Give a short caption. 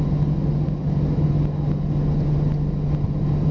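Airbus A319 airliner cabin noise with the jet engines at idle, heard from inside the cabin.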